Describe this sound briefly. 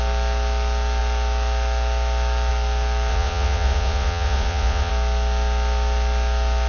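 Steady low electrical hum with a faint buzz over it and nothing else, unchanging throughout.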